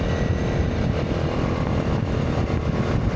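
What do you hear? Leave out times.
ATV engine running under way, its pitch rising and falling several times with the throttle, over a steady rush of wind and trail noise.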